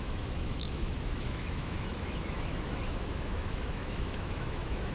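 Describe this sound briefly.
Loud, steady rush of water pouring over a spillway.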